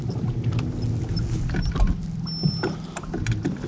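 Small waves lapping and ticking against a boat's hull, over the low steady hum of an electric trolling motor.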